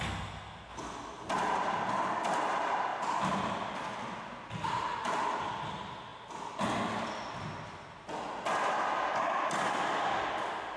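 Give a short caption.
A racquetball rally.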